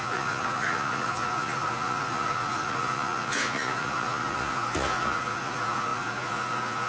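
Electric stand mixer's motor running with a steady hum. A couple of sharp clacks and then a heavier knock come about midway, kitchen utensils handled on the counter.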